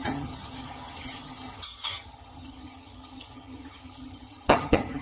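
Metal pots and dishes knocking and clattering against a stainless-steel sink as they are washed up by hand, with a handful of sharp clanks, the loudest a little before the end.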